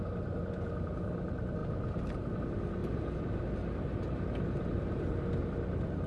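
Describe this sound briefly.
Steady running noise of a MAN concrete mixer truck heard inside the cab: diesel engine and tyre rumble at cruising speed, with a few faint clicks.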